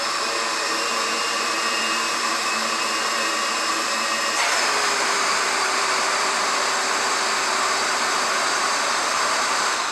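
Numatic NDD 900A vacuum extractor running with its hose end closed off by a palm, cutting the airflow as a full bag would. About halfway through, a sharp pop as the hose is opened, after which the machine settles to a single steady, slightly louder note.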